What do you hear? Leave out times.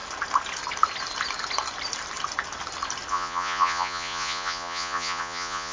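Water trickling and dripping: a steady hiss of running water full of small droplet plinks.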